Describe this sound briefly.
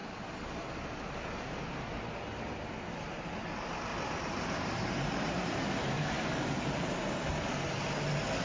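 City street traffic: diesel city buses and a delivery truck driving past close by, engines running and tyres on the road.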